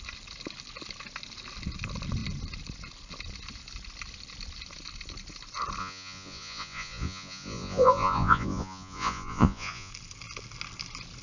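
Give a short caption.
Water as picked up by a camera held underwater.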